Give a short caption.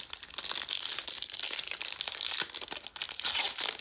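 Foil wrapper of a 2018 Donruss Optic football card pack crinkling and tearing as it is opened by hand.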